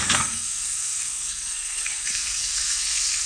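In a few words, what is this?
frying onion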